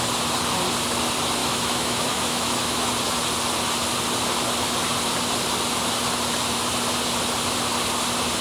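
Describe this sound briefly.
Steady, even hiss with a low, constant hum underneath, unchanging throughout, with no distinct events.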